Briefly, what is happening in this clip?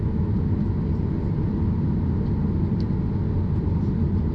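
Steady cabin rumble of a Boeing 737-800's CFM56 turbofans at idle as the airliner taxis, with a faint steady whine over the low roar.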